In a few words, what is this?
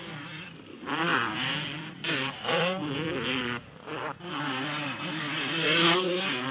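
dirt bike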